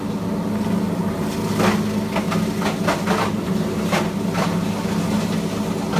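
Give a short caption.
Enma GS300/500-series soundproof granulator running with a steady hum, with irregular cracks and clatter of scrap being chopped by the rotor inside the enclosed cutting chamber.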